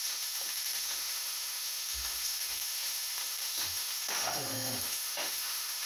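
Metal spoons clinking and scraping in bowls during eating, with scattered small clicks over a steady hiss. One sharp, louder clink comes a little past three and a half seconds in, followed by a brief pitched sound.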